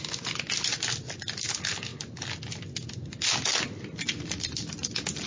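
Foil wrapper of a trading-card pack (a 2022 Multi-Sport Vault pack) crinkling as it is handled, in short crackles, with a louder burst of crinkling about three seconds in.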